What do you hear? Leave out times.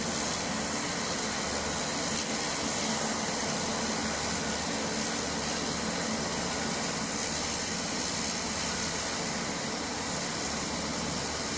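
Engines of a twin-turboprop commuter plane running at low power while it taxis and turns on the apron: a steady whine and hiss that stays even throughout.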